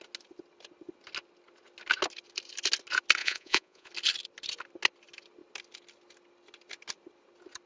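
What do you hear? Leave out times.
Small objects being handled and put away on shelves: scattered clicks, clatters and rustling, busiest in a few short stretches, over a faint steady hum.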